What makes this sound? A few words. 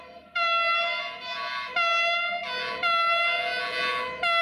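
train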